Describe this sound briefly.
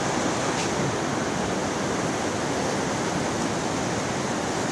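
Steady rushing of a swollen, muddy river in flood: fast water running under a footbridge.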